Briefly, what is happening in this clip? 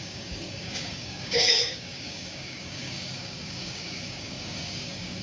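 Stir-fry sizzling in a wok over a gas burner in an automatic cooking machine: a steady hiss.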